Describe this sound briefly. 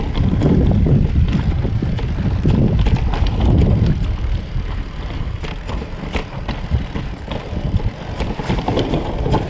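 Fantic Integra 180 electric mountain bike riding a dirt singletrack, heard from a bike-mounted action camera: tyres rolling over the dirt and the bike rattling with many small clicks over bumps, with wind rumbling on the microphone.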